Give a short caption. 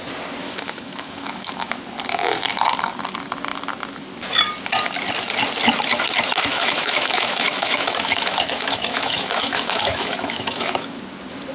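Stainless wire balloon whisk beating eggs and sugar in a glass bowl: fast, rapid clinking of the wires against the glass in two long bouts. Between them, after a short pause, come two sharp knocks.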